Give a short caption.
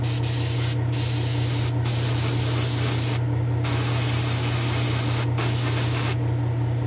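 Gravity-feed paint sprayer spraying orange paint onto a 1:64 diecast van body: a steady hiss of air and paint, pausing briefly a few times, over a steady low hum.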